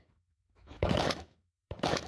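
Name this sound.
pistol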